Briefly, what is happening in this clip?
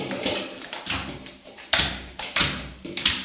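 Irregular sharp knocks and bumps, a dozen or so, ringing briefly in a small tiled room as a baby monkey clambers on a plastic wall tap and the rim of a steel basin.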